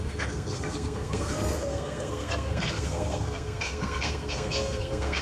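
Dog panting in quick, breathy puffs, out of breath from play-fighting.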